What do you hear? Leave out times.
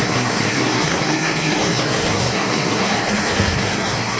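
Muddy floodwater pouring over a concrete irrigation weir: a loud, steady rush of water.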